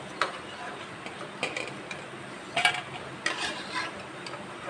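Perforated steel skimmer scraping and clinking against the metal kadai as fried fritters are scooped out of the oil: a scatter of short scrapes and taps, several over a few seconds.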